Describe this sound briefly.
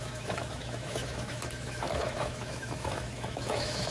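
Handling noise of the singing fish's rubbery skin being pulled and worked over its plastic body: irregular crackles, rustles and small plastic clicks.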